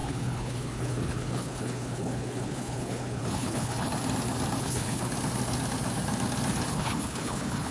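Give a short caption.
Combine harvester's engine and threshing machinery running steadily while cutting wheat: a constant low drone.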